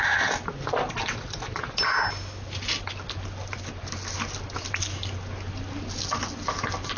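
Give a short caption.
Eating sounds.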